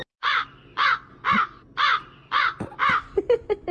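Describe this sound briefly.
A Shiba Inu-type dog gives a long, high, steady cry.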